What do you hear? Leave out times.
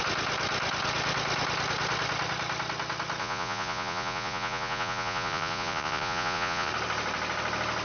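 Miniature home-made tractor's motor running with a rattling knock.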